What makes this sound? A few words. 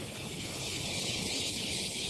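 ambient hiss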